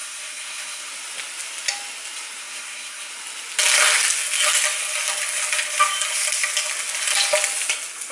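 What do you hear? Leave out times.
Kimbap fillings sizzling in a frying pan and being stirred, with utensil scrapes and clicks against the pan.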